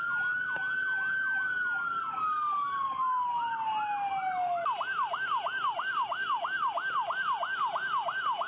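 Two vehicle sirens sounding together. One gives a slow wail that rises, then falls away and stops about halfway through. The other gives a fast yelp of about three sweeps a second that carries on alone after that.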